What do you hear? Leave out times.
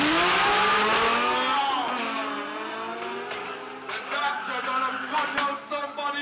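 Toyota Supra drag car launching hard off the line.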